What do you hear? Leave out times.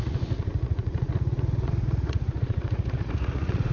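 Engine of the camera rider's small scooter running close to the microphone, a low, fast, even pulsing as it pulls away and rides along a rough dirt track. A few brief knocks and rattles come from bumps in the track.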